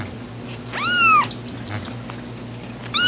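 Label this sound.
kitten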